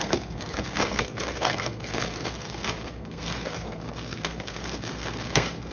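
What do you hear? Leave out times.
Clear plastic packaging bag crinkling irregularly as it is handled and opened.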